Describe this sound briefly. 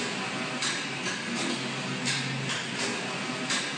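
Longxing computerized flat knitting machine starting up.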